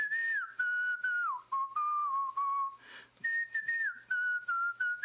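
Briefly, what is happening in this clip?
A person whistling a short tune in two phrases.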